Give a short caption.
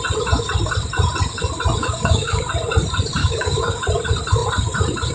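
Fast, steady train of ratchet-like clicking over a low rumble.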